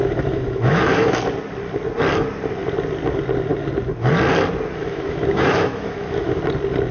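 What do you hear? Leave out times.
2014 Chevrolet SS's 6.2-litre V8 idling steadily through its exhaust.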